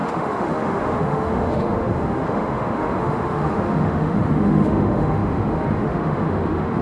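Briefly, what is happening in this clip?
Steady road traffic noise from cars driving along a multi-lane road.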